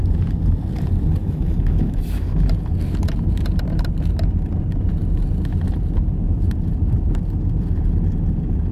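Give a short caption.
Road noise inside a slow-moving car: the tyres rumble over an old brick street, with many small rattles and clicks from the bumpy surface.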